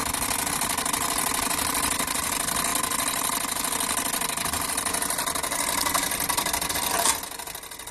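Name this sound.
punch register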